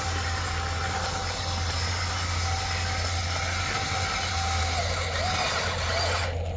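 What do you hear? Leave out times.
Huina remote-control excavator running, with a steady low drone and motor hiss.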